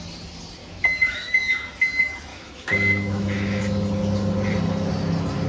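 IFB 17PG2S microwave oven being set: a few short keypad beeps, then a longer start beep about two and a half seconds in, after which the oven starts running with a steady low hum.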